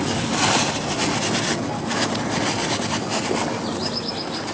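Paper towel rubbing and wiping over the brake lever pivot bracket of a Honda Forza 125 handlebar, a steady scratchy rubbing, with a sharp click right at the start.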